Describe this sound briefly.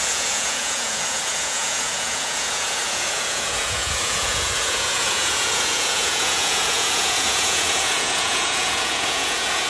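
Ground sparkler fountain ('pháo điện', an electrically ignited spark fountain of the kind lit at weddings) hissing steadily as it sprays a tall column of sparks.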